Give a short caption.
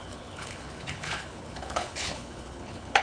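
Fish grilling over charcoal, sizzling steadily with scattered sharp crackles and clicks.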